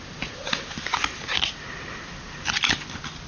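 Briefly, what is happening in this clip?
Play-Time Goal Stars football trading card handled by hand.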